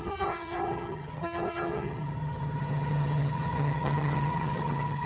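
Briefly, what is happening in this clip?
Colas Rail Class 70 diesel locomotives.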